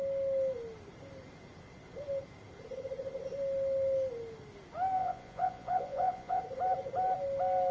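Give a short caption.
Zebra dove (Bangkok perkutut) cooing.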